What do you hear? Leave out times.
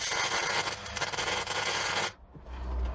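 MIG welder welding a crack in a steel axe head: two long bursts of steady crackling and hissing from the arc.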